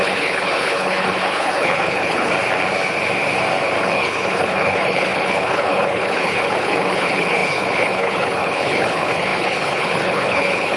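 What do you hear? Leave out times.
AgustaWestland AW189 twin-turbine helicopter running on the ground with its rotors turning: a steady, loud rush of rotor and turbine noise with a thin high whine.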